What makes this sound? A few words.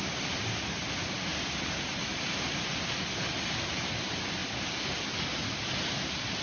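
waterfall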